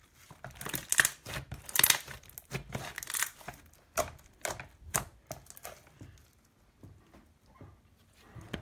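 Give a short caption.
A thick semi-foam slime being kneaded, pressed and folded by hand.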